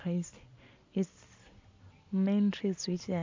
Zubo Trust, Binga, Zimbabwe - Our Baobab Maheo Project
We are sitting on the terrace of Zubo Trust's office, Margaret Munkuli talks about the successes and challenges the women of Nchibondo village have been facing with their local Baobab Maheo production.
5 May 2016, 13:15